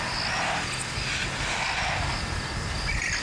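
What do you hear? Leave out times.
Insects chirping in the bush.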